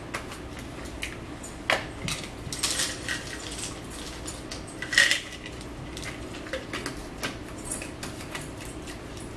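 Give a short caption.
Fork and plate clinking and tapping during a meal, with scattered sharp clicks and knocks.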